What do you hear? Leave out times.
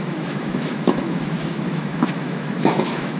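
Tennis rally.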